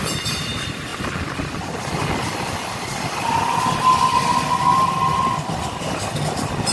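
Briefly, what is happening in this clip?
DART light rail train, a Kinki Sharyo light rail vehicle, rolling in along the platform as it slows to stop.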